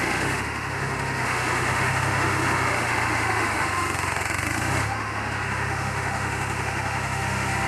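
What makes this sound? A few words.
tractor engine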